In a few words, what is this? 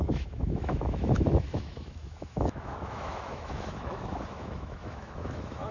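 wind and water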